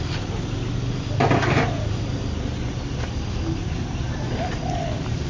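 A metal spatula knocks once, sharply, against a steel wok about a second in, over a faint steady background with a few short faint chirps.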